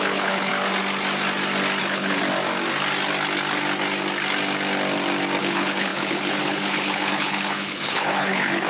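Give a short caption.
Engine-driven wood chipper running steadily: an engine drone under a dense wash of noise.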